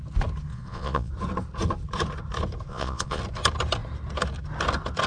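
Hand screwdriver backing out a long Phillips screw from the plastic trim under a car dashboard: a steady run of small, irregular clicks and scrapes, with a low hum underneath.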